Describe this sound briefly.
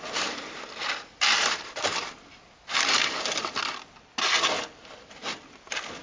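Baking paper crinkling and metal scraping against the floor of a masonry heater's oven as a tray of granola is handled, in a series of short rustles and scrapes with a few knocks.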